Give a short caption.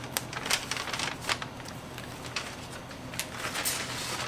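Parchment paper rustling and crinkling as it is peeled off a large baked sponge cake by hand, with many scattered sharp clicks and a few light knocks of handling.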